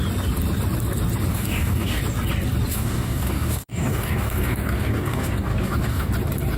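Guinea pigs munching fresh grass, small crisp chewing and rustling clicks over a steady low rumble, with a few faint high chirps in the first half. The sound drops out briefly about three and a half seconds in.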